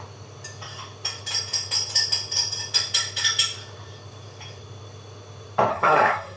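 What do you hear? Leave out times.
Scattered clinks and knocks of household clatter.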